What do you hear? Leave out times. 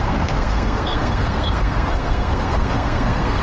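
Steady road-traffic noise with a heavy low rumble and a few faint clicks.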